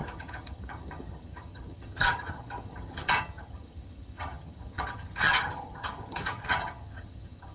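Sparse light metallic clicks and taps of hex nuts being threaded finger-tight onto 5/16-inch bolts at the corner of a cold-rolled steel rack frame. The clearest click comes about midway.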